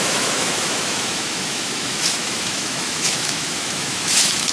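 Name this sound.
river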